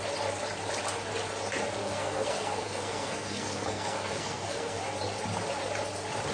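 Wet slime full of small foam beads squeezed and kneaded by hand in a glass bowl with liquid at the bottom: continuous wet squishing and squelching with small crackles.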